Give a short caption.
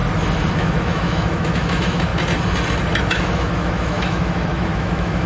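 Sheet-piling rig running with a steady mechanical hum.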